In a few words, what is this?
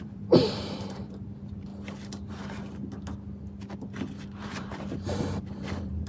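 hex key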